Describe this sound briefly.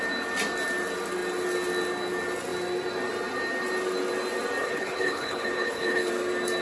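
Oreck XL Commercial upright bag vacuum running steadily over dirty carpet, its motor a constant hum with a high whine, with scattered short crackles and ticks as crunchy grit and debris are sucked up.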